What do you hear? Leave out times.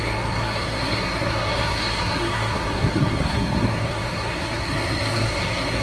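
Diesel engine of a Putzmeister BSF52.16Z concrete boom pump truck running steadily.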